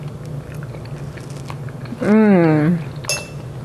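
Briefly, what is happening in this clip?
A woman chewing food.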